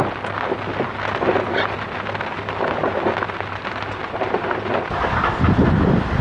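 Rain falling on a sailboat, an even hiss with many scattered drops tapping. About five seconds in, a low rumble comes in and the sound grows louder.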